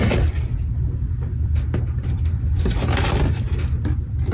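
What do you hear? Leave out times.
Irregular knocks, scrapes and crinkling as a flexible foil dryer vent duct and its lint are handled, over a faint steady low hum.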